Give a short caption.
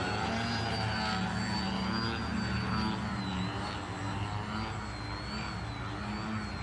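Electric motor and propeller of a small foam RC 3D plane whining steadily as it hovers nose-up, the pitch wavering up and down with throttle corrections.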